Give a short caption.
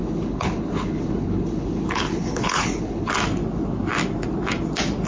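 Biting and chewing dry chunks of white clay.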